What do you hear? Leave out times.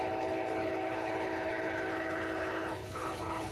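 Amtrak GE P40DC diesel locomotives sounding a multi-chime air horn in the grade-crossing pattern: long, long, short.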